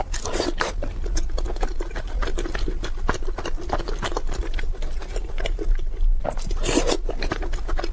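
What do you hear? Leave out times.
Close-miked eating: wet chewing, lip smacks and slurps of soft food in sauce, with chopsticks scraping and tapping on a ceramic bowl.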